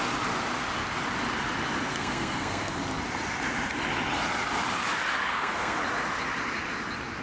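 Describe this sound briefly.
Boeing 737-400 freighter's CFM56-3 turbofan engines on final approach.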